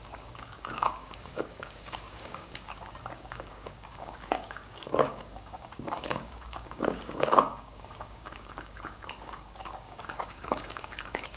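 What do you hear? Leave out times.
Dog gnawing and crunching cooked pork bones: irregular sharp cracks of bone between its teeth, mixed with chewing.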